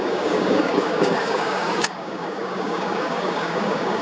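Steady rushing noise of strong wind as a dust storm sweeps through, with a single sharp click about two seconds in.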